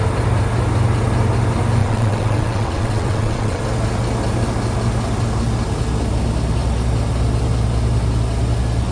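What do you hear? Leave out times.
Heavy truck's straight-six diesel engine idling steadily.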